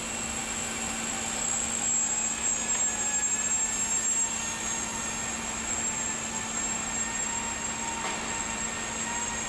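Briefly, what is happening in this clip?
Electric motor and propeller of an F3P indoor aerobatic model plane whining.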